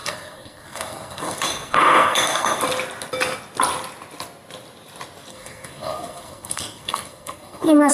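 Crockery knocks and clinks as small ceramic bowls and plates are handled on a stone countertop, the loudest a sharp knock about two seconds in, with a few lighter clinks after it.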